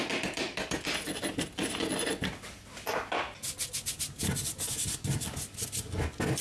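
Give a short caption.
A hand tool scraping caked dirt and grime off the metal housing of an old Toshiba electric drill, in repeated irregular strokes of varying length.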